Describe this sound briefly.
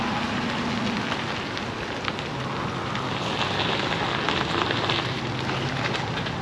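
Tow vehicle's engine running low and steady under a continuous crackling, rustling noise.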